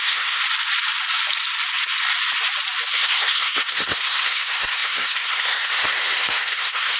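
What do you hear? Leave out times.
Coarsely ground dried dates (chhuhara) sizzling as they fry in hot ghee in a kadhai, a steady hiss.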